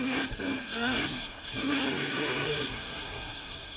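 Dirt bike engine revving up and easing off several times as it is ridden over a dirt trail, with a longer steady pull at higher revs about two seconds in.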